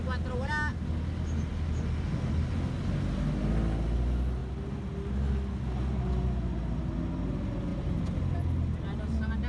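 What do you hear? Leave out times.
Passenger jeepney's diesel engine running, heard from inside the cabin, with a heavy low rumble. Its pitch rises and falls a few times as it revs through the gears.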